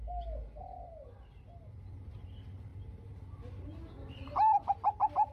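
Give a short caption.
Bangkok-line zebra dove (perkutut) singing: five phrases, each a rapid run of about eight to ten short coos that ends on a longer, falling note. A few softer, lower coos come just after the first phrase.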